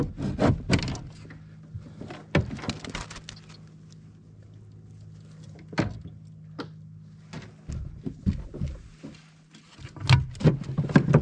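Knocks, thuds and rattles of gear being handled aboard a plastic fishing kayak while a rubber landing net is lifted and moved, in a dense flurry at the start and again near the end, over a steady low hum.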